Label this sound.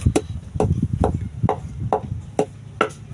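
mortar and pestle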